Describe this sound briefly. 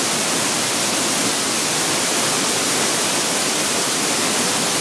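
Waterfall pouring close by: a loud, steady rush of falling water and spray.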